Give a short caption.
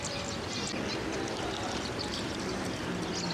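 Small birds chirping and twittering in many short, quick calls over a steady outdoor background.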